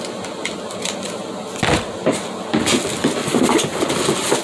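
Makeup packaging handled by hand: one sharp knock about two seconds in, followed by a run of small plastic clicks and rustles as items are moved around.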